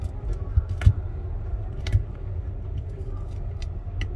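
Thin plastic pry tool worked around the edge of an iPhone 13 Pro to lift the screen off its adhesive: a few scattered sharp clicks and ticks, the loudest about a second in, over a low steady rumble.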